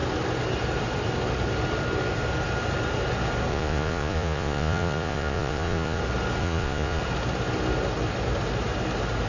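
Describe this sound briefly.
Medical helicopter idling on the ground with its engines running and main rotor turning: a steady turbine whine over a continuous low rumble and rush.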